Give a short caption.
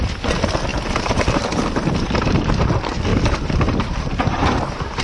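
YT Capra enduro mountain bike ridden fast down a rough dirt forest trail, heard from the handlebars: tyres running over dirt and roots, with the bike rattling and knocking over bumps.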